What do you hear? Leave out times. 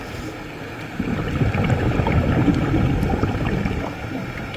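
A scuba diver breathing through a regulator: a short hissing inhale.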